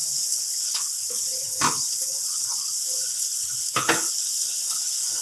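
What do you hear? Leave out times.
Oil sizzling steadily in a frying pan of chana dal, white dal and peanuts, with a wooden spatula knocking and scraping the pan a few times as the mix is stirred.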